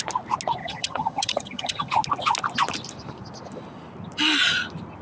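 A jump rope slapping an asphalt path in a steady rhythm, about two to three strikes a second, stopping just after two and a half seconds in. Near the end, one loud, hard gasp of breath from the winded jumper.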